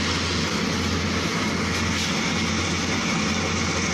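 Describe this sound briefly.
Small GY4LZ-1.0 combine harvester running while it cuts wheat.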